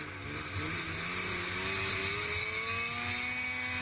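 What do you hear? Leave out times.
Racing supermoto quad's engine heard from onboard at full pace: the revs climb in long rising sweeps as it accelerates out of the corners, dropping back as it slows for the bends, with a steady rush of noise underneath.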